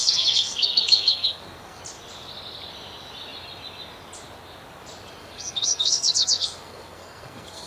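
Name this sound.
songbird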